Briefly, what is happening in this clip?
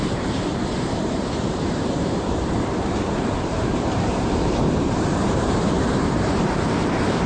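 Ocean surf breaking on a beach, with wind buffeting the microphone.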